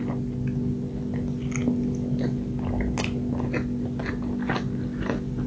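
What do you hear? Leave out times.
A person chewing and biting a forkful of food close to the microphone.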